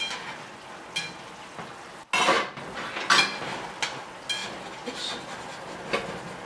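Water and oil simmering and sizzling around dumplings in a frying pan, with sharp clicks about once a second. Chopsticks touch the pan near the end.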